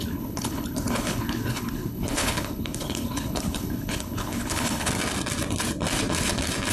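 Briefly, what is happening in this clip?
Bristles of a fan brush dabbing and scratching acrylic paint onto canvas in rapid, repeated strokes.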